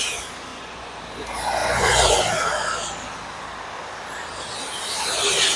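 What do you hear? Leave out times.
Cars passing one after another at speed on a rain-soaked road, tyres hissing through the standing water, over a steady hiss of heavy rain. Three passes swell and fade.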